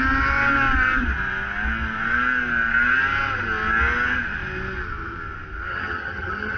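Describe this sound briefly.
Snowmobile engine running at high revs through deep powder. Its pitch holds steady.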